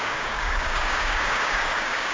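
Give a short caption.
Steady rain, an even hiss.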